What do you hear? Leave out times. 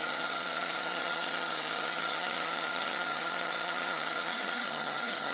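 HPI Savage radio-controlled monster truck's nitro glow-fuel engine idling steadily.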